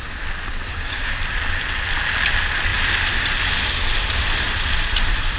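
Wind buffeting the microphone of a camera riding on a bicycle during a downhill descent, with a steady hiss that swells from about one and a half seconds in and a few faint clicks.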